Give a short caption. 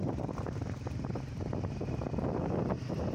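Wind buffeting the microphone of a moving vehicle, a loud gusty rush with a low steady drone underneath.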